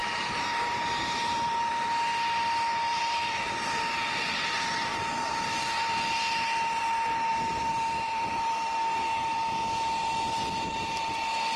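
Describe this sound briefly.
De Havilland Vampire's Goblin turbojet running at taxi power: a steady, high whine that sags very slightly in pitch, over a continuous jet rush.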